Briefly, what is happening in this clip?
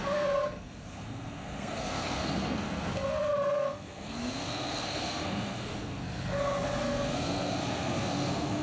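Ford Bronco's engine revving hard as the truck churns through deep mud, its wheels spinning and mud and water splashing. The revs rise and drop back several times.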